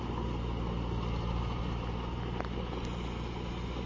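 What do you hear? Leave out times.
Rice combine harvester running: its engine and threshing machinery make a dense, steady mechanical noise.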